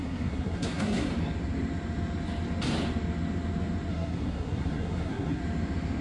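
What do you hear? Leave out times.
Stopped Amtrak passenger train idling at a station platform, a steady low mechanical hum.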